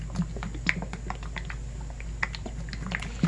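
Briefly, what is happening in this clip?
Lidded pint jar of stoneware crystal glaze being shaken hard by hand.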